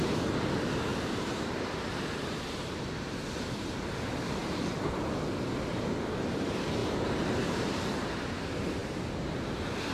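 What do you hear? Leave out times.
Ocean surf breaking and washing in around the shallows, with wind buffeting the microphone. The wash swells and eases gently.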